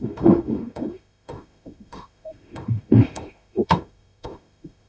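Hatchet chopping into a wooden bowl blank, cutting out chips around the drilled centre hole. Irregular faint knocks, the loudest about half a second in and about three seconds in.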